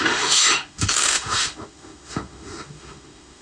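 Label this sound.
plastic bricks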